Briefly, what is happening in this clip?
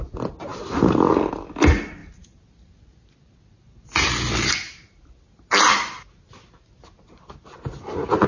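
Scissors snipping open liquid-filled rubber balloons and the coloured slime mix squeezed out into a glass bowl. The sound is a string of separate bursts of rubbing and squishing, some ending in a sharp snip, with short pauses between them.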